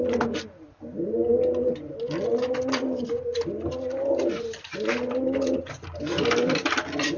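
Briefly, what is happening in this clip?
Domestic pigeons cooing over and over in low, rising-and-falling coos, in runs with short pauses, with scattered sharp clicks and rustles.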